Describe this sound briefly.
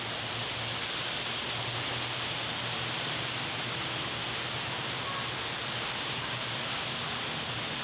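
Steady outdoor ambience.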